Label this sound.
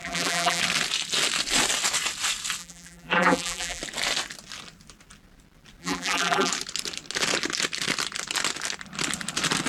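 packaging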